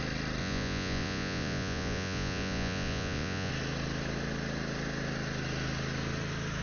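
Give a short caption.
Engine of a Toro Grandstand Multiforce stand-on mower running steadily, with a constant low hum, while the machine plows snow.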